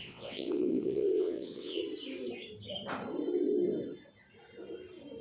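Pigeons cooing: a low cooing phrase about every two and a half seconds, with faint high bird chirps in between.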